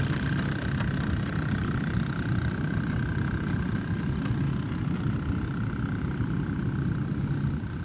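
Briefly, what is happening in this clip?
Small-scale live-steam locomotive running on a garden railway track, rumbling along the rails.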